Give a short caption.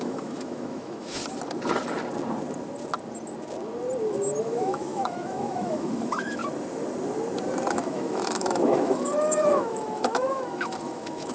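Bar clamps and wood parts handled on a workbench during a cabinet-door glue-up.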